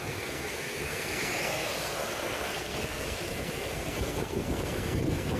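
Gusty wind buffeting the microphone in low, uneven rumbles, with a hissing rush that swells about one and a half seconds in.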